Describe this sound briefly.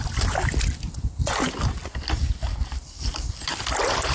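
Shallow water sloshing and splashing as a long wooden pole is jabbed and levered into a beaver dam's tangle of sticks and mud, with irregular knocks and cracks among the splashes.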